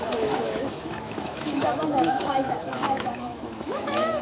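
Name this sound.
zip line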